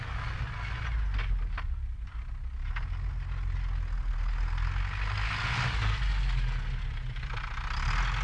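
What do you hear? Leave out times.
Zetor Forterra 115 tractor's turbo-diesel engine running under load while pulling a cultivator.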